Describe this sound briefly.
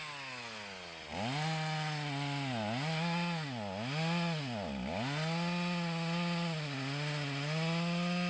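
Two-stroke chainsaw cutting through a felled tree trunk at high revs. Its engine note dips and climbs back many times.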